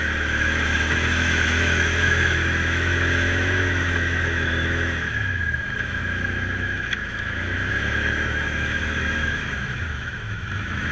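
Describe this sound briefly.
ATV engine running as it is ridden.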